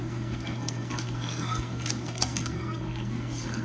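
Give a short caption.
Fork tapping and scraping on a dinner plate while picking up food, a scatter of light clicks, over a steady low hum.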